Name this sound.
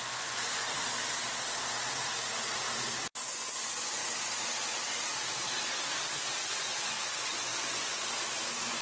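toy train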